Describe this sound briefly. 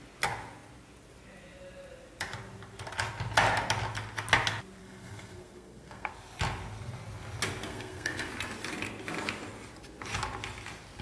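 Hard plastic toy parts knocking, clicking and scraping as an Octonauts figure is handled and pushed into the cab of a plastic toy excavator.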